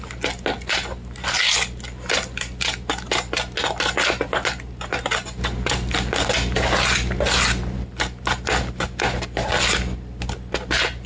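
Metal fork beating thick egg batter in a plastic mixing bowl: an irregular run of quick scrapes and clicks as the fork hits and drags along the bowl, several a second, the loudest about one and a half seconds in.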